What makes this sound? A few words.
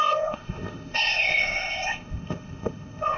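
cat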